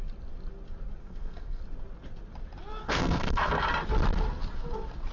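A sudden loud crash of a vehicle collision about three seconds in, followed by about a second and a half of clattering debris, over the steady low rumble of the vehicle driving.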